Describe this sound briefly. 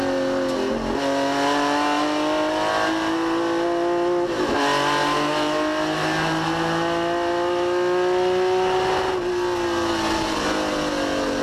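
1973 BMW 3.0 CSL race car's straight-six engine at full racing load, the pitch climbing through the revs and dropping sharply at each gear change, several times over, with stretches of lifting and braking.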